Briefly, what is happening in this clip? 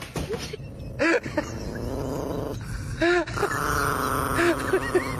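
A dog vocalizing in a series of short moaning calls, each rising and falling in pitch.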